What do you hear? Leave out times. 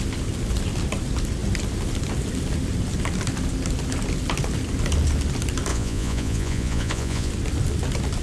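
Snow sounds.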